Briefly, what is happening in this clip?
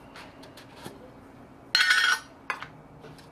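A small metal alcohol stove set down on a board with a sharp clink.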